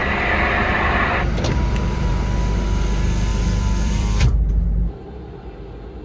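A motor running, first with a hissing noise, then with a steady low hum and a thin whine. The whine wavers and stops with a click about four and a half seconds in, and the hum cuts off half a second later.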